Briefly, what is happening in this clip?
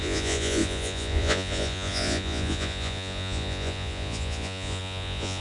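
Hands handling a cardboard box and its wrapping: faint scraping, clicks and crinkling.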